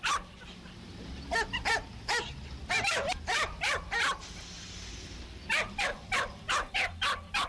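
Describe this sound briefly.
Dogs barking in quick runs of sharp barks.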